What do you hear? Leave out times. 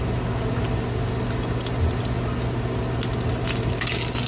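Banana batter fritters frying in hot oil.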